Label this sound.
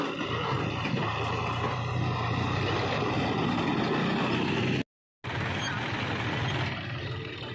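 tractor engine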